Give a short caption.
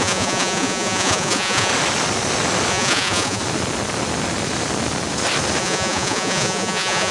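Fiber laser tube cutting machine cutting a metal tube: the steady hiss of the cutting head's gas jet, with sparking. It starts as a thinner, higher hiss with a couple of sharp clicks.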